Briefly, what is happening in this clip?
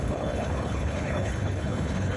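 Steady street traffic noise.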